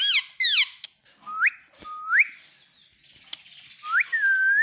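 Indian ringneck parakeet whistling: two quick harsh calls at the start, then three short upward-sliding whistles and a longer whistle near the end that dips and rises again.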